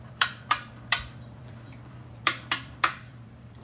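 Six sharp clicks or taps in two quick groups of three, the groups about two seconds apart, over a steady low hum.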